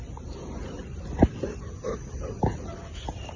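A wet retriever coming out of a pond onto a sandy bank, making faint short sounds, with two sharp knocks about one and a half and two and a half seconds in.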